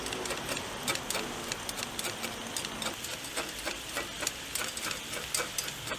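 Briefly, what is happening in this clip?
Oil sizzling and crackling with many small pops in a hot cast-iron takoyaki pan, around chopped vegetable pieces frying in its wells.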